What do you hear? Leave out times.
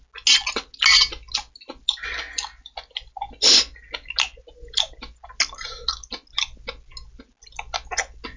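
Close-miked chewing of a mouthful of kimchi and pork belly stir-fry.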